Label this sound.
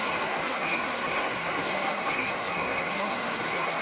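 food processor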